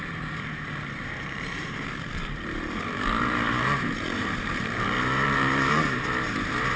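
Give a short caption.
Off-road dirt bike engine racing at high revs, its pitch climbing and dropping again and again as the rider works the throttle and shifts gears.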